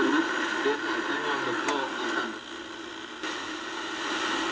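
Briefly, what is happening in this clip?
Shortwave receiver audio through a small speaker: a faint, static-laden voice from a distant station under steady hiss while the dial is turned.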